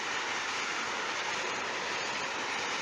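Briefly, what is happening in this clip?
Freight train hauled by a Siemens Vectron electric locomotive passing close by at speed, its wagon wheels running over the rails in a loud, steady noise.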